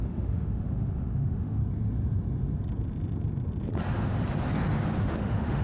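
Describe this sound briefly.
Union Pacific double-stack container train rolling past close by: a steady, loud rumble of wheels on rail from the loaded well cars.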